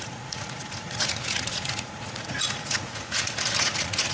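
Small clear plastic zip bag of parts crinkling and rustling as it is handled and opened, in irregular short crackles.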